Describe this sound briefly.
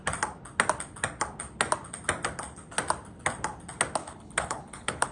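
Table tennis backhand rally: the ball clicking off the rackets and bouncing on the table in a quick, even rhythm of sharp ticks.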